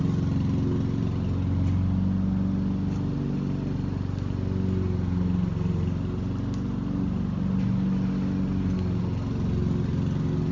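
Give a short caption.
Steady low engine hum, like a motor vehicle running nearby, with a pitch that wavers slowly.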